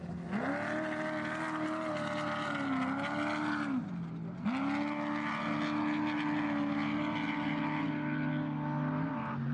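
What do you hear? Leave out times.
Off-road race vehicle engines running hard at high revs, the pitch dipping and climbing again and again with throttle lifts and gear changes, across a few back-to-back passes.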